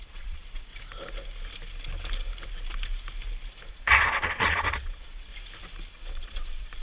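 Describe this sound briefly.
Mountain bike riding down a rough rocky trail, recorded from a helmet camera: steady wind rumble on the microphone with the bike's rattling and knocks over rocks and roots.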